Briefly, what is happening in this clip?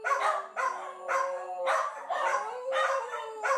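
Several dogs howling together, with long howls that slide down in pitch and overlap, over rapid, repeated barks and yips.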